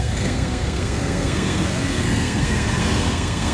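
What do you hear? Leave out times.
Street traffic on a wet city road: cars and motorbikes passing with a steady rumble, with faint voices in the background.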